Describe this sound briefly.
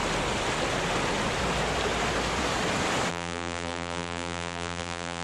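Small mountain river rushing over little cascades, a steady wash of water that grows gradually louder.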